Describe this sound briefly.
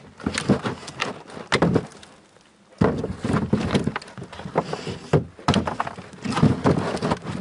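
Dry, dead hardwood logs scraping and knocking against each other and against a plastic sled as they are dragged and loaded, in several separate bursts.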